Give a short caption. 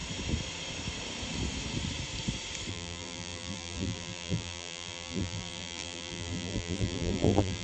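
Steady background hiss with frequent irregular low thumps and rubbing, the handling noise of gloved hands working close to the microphone during a blackhead extraction.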